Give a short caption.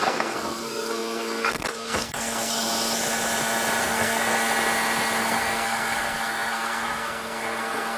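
Johnson 15 hp outboard motor running at steady high throttle, pushing the canoe along, with a constant pitch and water rushing past the hull.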